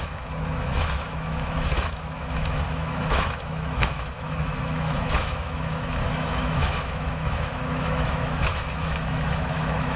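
Jet boat running at speed: a steady engine drone under a constant rush of wind and spray, with scattered sharp knocks.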